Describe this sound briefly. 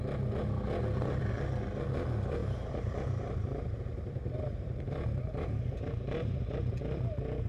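Supermoto motorcycle engines idling close by, a loud steady low thrum.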